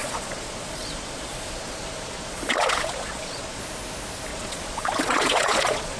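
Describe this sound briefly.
A hooked fish thrashing and splashing at the lake surface while being played on a fly rod. About five separate bursts of splashing.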